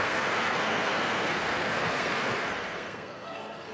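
Football stadium crowd noise reacting to a shot that goes off target: a broad roar that dies down about three seconds in.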